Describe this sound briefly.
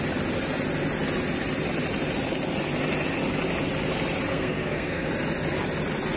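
Combine harvester running steadily, its unloading auger pouring threshed wheat grain into a tractor trolley: a loud machine drone with a constant high hiss.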